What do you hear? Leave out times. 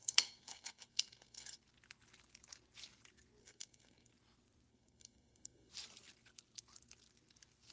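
Clear, thick slime with sugar beads being worked by hand, giving faint, irregular clicks, pops and crackles.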